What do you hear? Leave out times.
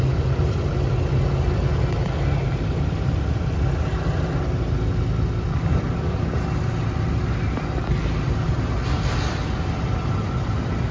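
Ford Transit AWD van running with its wheels turning.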